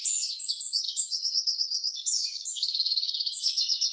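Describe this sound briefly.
Birds chirping.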